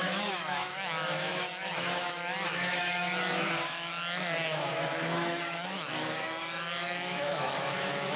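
Several two-stroke underbone (bebek) race motorcycles at full race pace, engines revving hard and rising and falling in pitch as the bikes accelerate, shift and pass one after another.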